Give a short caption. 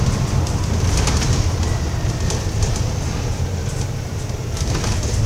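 Double-decker bus running along the road, heard inside the upper deck: a steady low engine drone over road noise, with a few light rattles and clicks from the body.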